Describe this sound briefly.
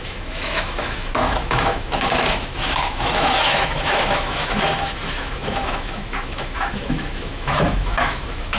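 A sanding belt being worked by hand onto the rollers of a bench belt sander, with the motor not running: scattered clicks and knocks of metal parts and the belt rubbing and scraping as it is fitted.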